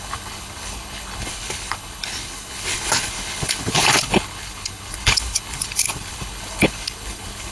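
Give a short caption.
Metal pliers clicking and tapping against a Samsung washing machine's control circuit board and a small component held in them: scattered sharp clicks, about a dozen, a few much louder than the rest.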